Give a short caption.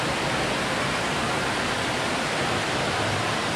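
Steady, even wash of crowd noise from a busy shopping mall: many people's indistinct voices blending into one unbroken hiss-like murmur.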